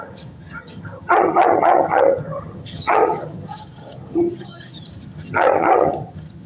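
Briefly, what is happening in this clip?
Dogs barking and yipping in an animal shelter kennel, in repeated bursts with short gaps, over a faint steady hum.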